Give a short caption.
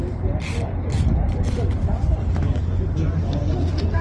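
Indistinct background chatter of people at an outdoor gathering over a low steady rumble.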